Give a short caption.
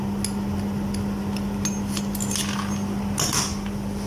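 Parts of a handheld rechargeable searchlight torch being handled and screwed on a workbench.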